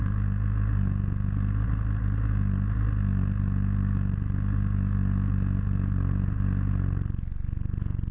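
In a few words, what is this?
RC car engine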